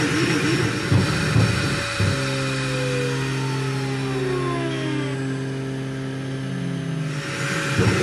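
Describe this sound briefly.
A high-speed 3D printer running, with its stepper motors whining in wavering, shifting pitches over a steady fan hiss.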